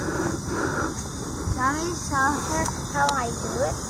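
A voice speaking a few soft, quiet words about two and three seconds in, over a faint steady hiss.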